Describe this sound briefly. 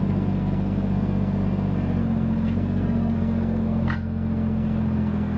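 Kubota BX23S sub-compact tractor's three-cylinder diesel running close by at steady high revs while its loader grapple works a large rock out of the ground.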